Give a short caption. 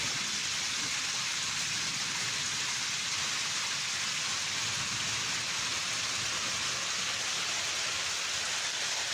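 Heavy thunderstorm rain pouring down steadily, with runoff cascading and splashing down brick steps.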